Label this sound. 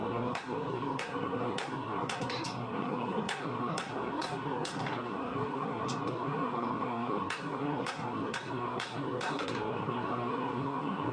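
hammer on anvil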